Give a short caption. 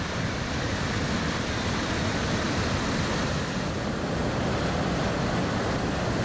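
River rapids and a waterfall, a steady rushing of water that slowly grows louder.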